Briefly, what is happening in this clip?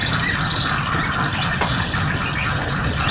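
Petrol trickling steadily from a motorcycle fuel tank through a hose into a plastic bottle, with small chirping squeaks over it. The tank is being drained to check it for water that got in.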